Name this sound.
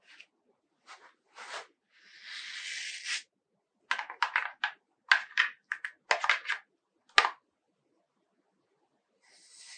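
razor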